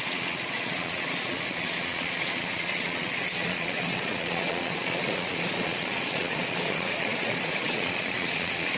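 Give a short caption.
Automatic napkin and toothpick packaging machine running: a steady, dense mechanical clatter and whir of its belts, rollers and feed mechanisms.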